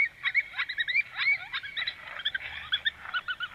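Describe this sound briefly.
A group of coyotes yipping and howling.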